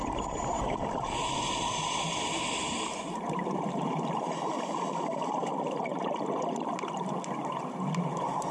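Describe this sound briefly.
Muffled underwater sound of a scuba dive: a steady rushing of water against the camera housing, broken by the gurgling bubble bursts of a diver's regulator exhaling.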